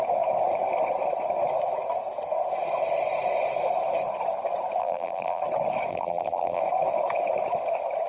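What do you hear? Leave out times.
Scuba regulator breathing heard underwater.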